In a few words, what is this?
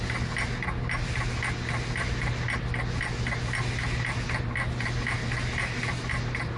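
analyzer beeper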